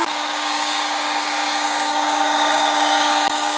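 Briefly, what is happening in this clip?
A woodworking power tool's electric motor running at a steady whine.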